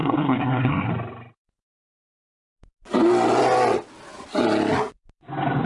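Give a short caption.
Brown bear roaring over and over.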